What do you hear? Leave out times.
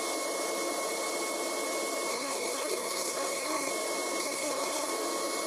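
Steady machine hum over a hiss, like a power tool's motor running continuously, its pitch shifting abruptly a few times.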